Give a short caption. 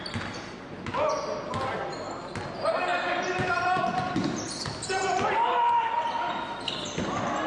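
Basketball game in a gym: a ball bouncing on the court with many short knocks, under the echoing voices and shouts of players and spectators.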